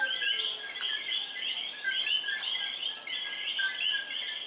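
Night chorus of insects and coquí frogs: a steady high-pitched insect trill under many overlapping, repeated two-note chirps.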